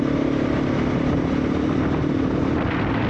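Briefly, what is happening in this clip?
KTM 350 EXC dual-sport motorcycle's single-cylinder four-stroke engine running under way at a fairly steady speed, its note rising and falling a little with the throttle, over steady wind and road noise.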